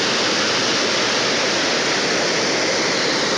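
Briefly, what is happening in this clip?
River water pouring over a low weir into churning whitewater: a steady rushing noise.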